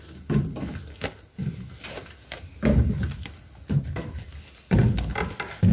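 Footsteps on wooden stairs and floorboards: a dull thud at each step, roughly one a second, with the heaviest steps near the end.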